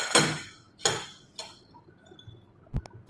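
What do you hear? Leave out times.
Several sharp metallic clinks with a ringing tail.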